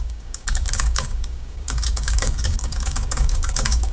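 Typing on a computer keyboard: a quick, irregular run of keystroke clicks, with a steady low hum underneath.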